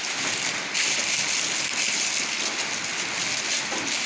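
Plastic packaging rustling and crinkling as hands sort through the wrapped parts of a kit, over a steady hiss.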